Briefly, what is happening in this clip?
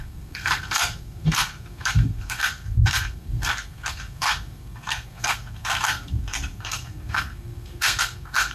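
Plastic Rubik's Cube layers being turned by hand.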